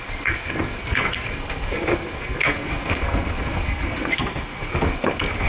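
Cross-skate wheels rolling over the planks of a wooden pier, with skating-pole tips tapping the boards: a low rumble with irregular sharp clicks and taps.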